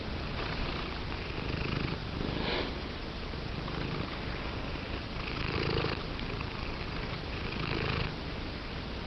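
Domestic cat purring close to the microphone, a faint, steady low rumble.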